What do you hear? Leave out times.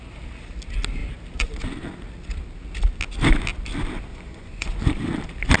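Footsteps in wet mud with wind rumbling on a body-worn camera's microphone, marked by irregular knocks.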